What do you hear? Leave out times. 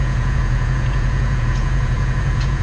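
Bucket truck's engine idling steadily, with an even low drone and a constant hum that does not change pitch or level.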